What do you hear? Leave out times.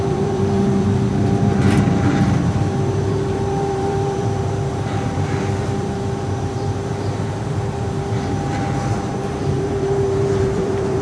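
Automatic flatbed rug dusting machine running, a steady motor and vacuum hum with a held tone.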